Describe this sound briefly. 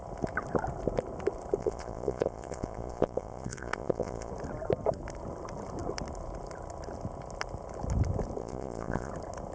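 Underwater coral-reef ambience: a constant crackle of sharp clicks over a low watery rumble, broken by a few dull thumps.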